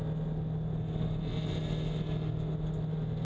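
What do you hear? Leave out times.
Nissan 240SX race car engine under load.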